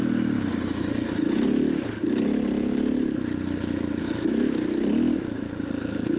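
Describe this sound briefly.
KTM 500 EXC enduro dirt bike's single-cylinder four-stroke engine running under way on a muddy trail, its pitch rising and falling again and again as the throttle is opened and rolled off.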